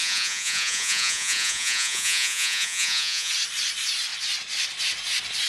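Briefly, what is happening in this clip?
Steam cleaner hissing as its nozzle jets steam into a cloth car seat and is worked back and forth over the fabric, the hiss pulsing unevenly with the strokes.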